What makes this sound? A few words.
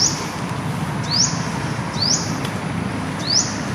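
bird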